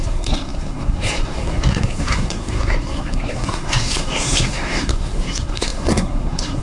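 Close-up meal sounds: dishes and utensils clinking in many short, scattered clicks, with chewing and crunching, over a faint steady low hum.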